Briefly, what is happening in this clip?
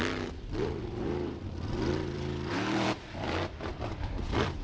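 Monster truck engine revving hard and repeatedly rising and falling in pitch as the truck turns in circles on dirt. Sharp cracks and clatter are scattered all through it.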